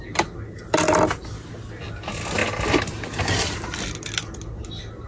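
Small clicks and taps of plastic craft pieces being handled and set down on a wooden table, the loudest a quick cluster of clicks about a second in, with some rustling in the middle.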